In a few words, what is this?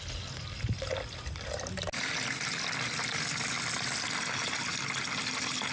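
pouring water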